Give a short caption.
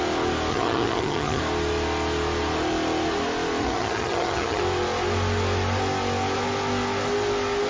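Motus KMV4 liquid-cooled 90-degree pushrod V4 engine running loud on an engine test dynamometer, its revs rising and falling a little.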